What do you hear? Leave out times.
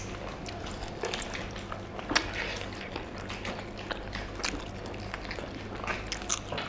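Two people eating pork leg curry with their hands: wet bites, smacks and chewing as meat is torn from the bone, in irregular short clicks, over a low steady hum.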